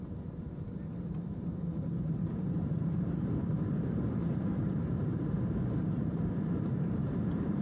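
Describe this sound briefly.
Jet airliner engines heard from inside the cabin.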